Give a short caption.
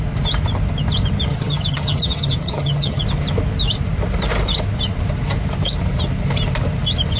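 A brood of newly hatched chicks peeping continuously, many short high chirps overlapping one another, over a steady low hum.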